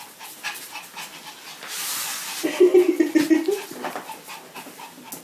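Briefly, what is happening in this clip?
A dog panting while tussling over a toy.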